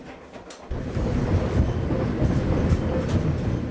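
Polar Bear Express passenger train running on the rails, heard from inside the coach: a steady low rumble with track noise that cuts in suddenly about a second in.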